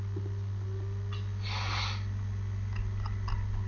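Steady low electrical hum in the recording chain, with a short hiss about two seconds in and a few faint clicks near the end.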